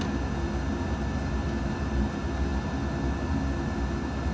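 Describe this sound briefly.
Steady fan hum and hiss with a fairly high-pitched whine, unchanging throughout.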